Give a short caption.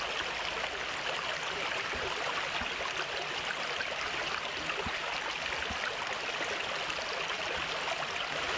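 Small forest brook running and trickling over stones and plants: a steady rush of water.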